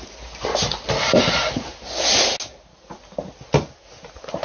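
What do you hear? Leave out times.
Rustling and soft bumps of plush toys and bedding being moved about.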